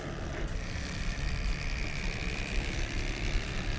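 Electric fillet knife running steadily with a whirring motor as it cuts the ribs from a rock hind fillet, over a constant low rumble of wind.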